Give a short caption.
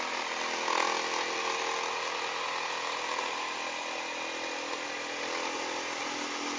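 Corded iBELL electric jigsaw cutting through thin plywood, its blade running steadily at a moderate speed setting.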